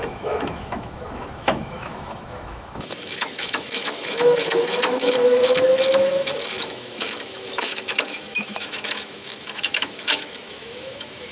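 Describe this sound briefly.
Steel ball joint press, adapter cups and hand tools clinking and clattering in irregular sharp taps as the press is fitted to the steering knuckle to press in new ball joints.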